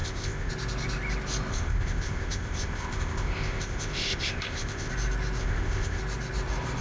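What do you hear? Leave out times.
Pencil lead scratching across paper in short sketching strokes, with a few sharp ticks, over a steady low hum.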